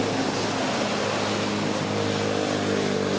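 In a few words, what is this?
background noise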